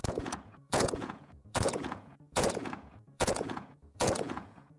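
AR-15 rifle in 5.56 firing a steady string of seven semi-automatic shots, one roughly every eight-tenths of a second, each shot followed by a short echoing tail.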